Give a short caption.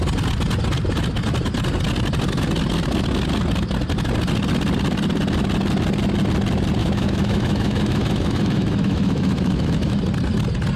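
Radial engine of a tractor-pulling tractor running steadily, just after start-up, with a loud low exhaust note.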